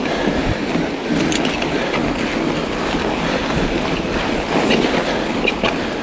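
Studded Schwalbe Ice Spike mountain-bike tyres rolling over packed snow, a steady rushing noise mixed with wind on the microphone. A single sharp knock near the end.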